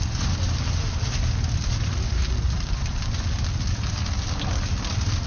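Garlic chive cakes sizzling and crackling in shallow oil on a wide flat frying pan, over a steady low rumble of street traffic.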